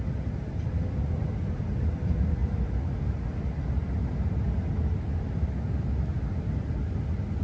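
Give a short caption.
Cabin noise inside an E6 series Shinkansen rolling into a station: a steady low rumble of wheels and running gear.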